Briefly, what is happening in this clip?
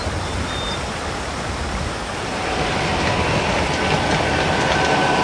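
Model diesel passenger train running on the layout's track.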